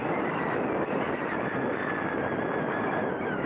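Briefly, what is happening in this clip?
Wind rushing over a bike-mounted camera's microphone while cycling along a road, mixed with road and traffic noise.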